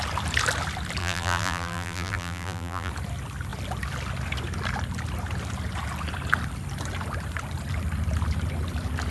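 Small waves lapping and splashing gently against a rocky shoreline, with a steady low rumble underneath; the sound cuts off suddenly near the end.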